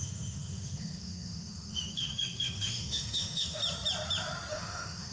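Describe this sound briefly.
Wild birds calling.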